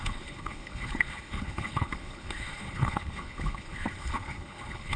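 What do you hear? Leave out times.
Mountain bike rolling fast down a dirt singletrack, its tyres on the dirt and its frame and parts rattling over the bumps.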